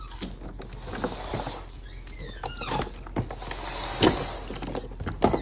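Handling noise: scattered light clicks and knocks with crinkling, and a few short high squeaks that fall in pitch about two to three seconds in.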